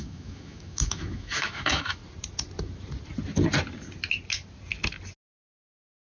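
Small LEGO plates clicking together as they are pressed and handled: a string of short, irregular plastic clicks that stops about five seconds in.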